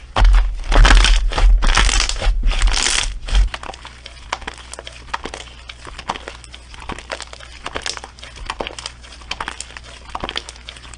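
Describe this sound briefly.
White slime being squeezed, kneaded and stretched by hand, giving clusters of sharp clicks and pops as it folds and squishes.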